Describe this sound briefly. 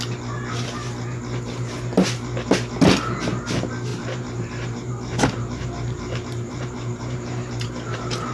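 Spoon and dishes clinking now and then while eating, a dozen or so sharp, irregular clicks.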